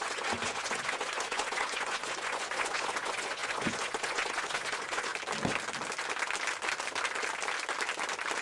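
Steady applause, a crowd clapping, starting abruptly. Two soft knocks come through it about three and a half and five and a half seconds in.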